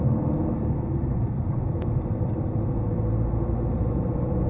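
Car's engine and tyre noise heard from inside the cabin by a dashcam: a steady low rumble with a faint engine hum, and a single short tick about two seconds in.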